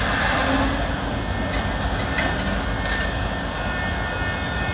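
Bombardier Traxx F140 DC electric locomotive starting off slowly with a freight train: a steady low rumble and hiss with a faint high whine.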